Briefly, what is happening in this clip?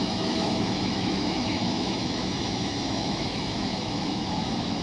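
Twin-engine wide-body jet airliner's turbofan engines running at taxi power as the plane moves along the runway.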